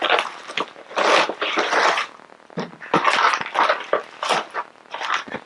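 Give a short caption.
A mailed package being torn open and its wrapping crinkled and rustled by hand.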